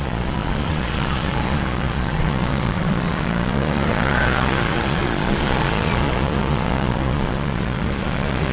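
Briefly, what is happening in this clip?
Steady motor-traffic noise of a busy street with many motorbikes, under a constant low engine hum and road noise from the moving vehicle carrying the recording. Short high chirps and squeaks cut through now and then.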